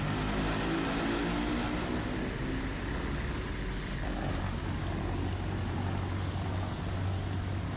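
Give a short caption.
Busy city road traffic: a steady low rumble of motor vehicles.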